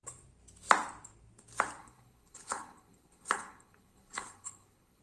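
Knife chopping diced carrot on a plastic cutting board: five sharp, evenly spaced chops, just under a second apart.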